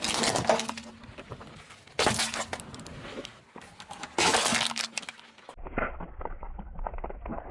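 A car tyre rolling over and crushing plastic and metal objects: three loud, sudden cracking crunches about two seconds apart. Then a duller stretch of low rumble with many small crackles as the tyre rolls onto a row of plastic toys.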